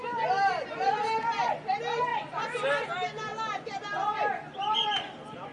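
Several high-pitched girls' voices shouting and calling out over one another, with no clear words, over a faint steady low hum.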